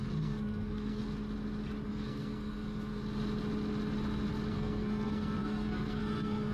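City bus standing still with its drive running, a steady low hum and rumble heard from on board.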